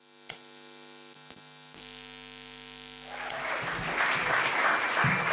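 Steady electrical mains hum from a sound system, broken by several sharp clicks. A little past halfway the hum gives way to a rising noise of the audience in the room, with some low thumps.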